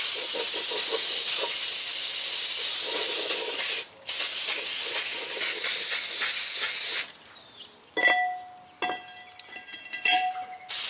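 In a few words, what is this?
spray can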